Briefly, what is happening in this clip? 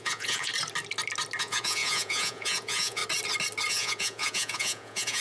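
Wire whisk beating thick creamed soup and broth in a slow cooker's crock: fast, rhythmic clicking and scraping of the wires against the pot, with a couple of brief pauses.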